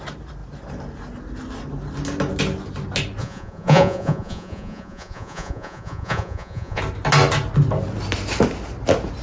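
Clicks and knocks of hands and parts against the painted metal housing of a Venco No. 5 pottery wheel as a fastener is fitted into a hole in its side. Two louder knocks stand out, a little under halfway and about three quarters of the way through, with a few lighter ones near the end.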